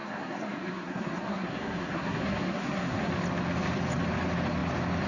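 Kubota DC93 combine harvester running steadily while cutting ripe rice, its engine hum growing louder as the machine comes closer.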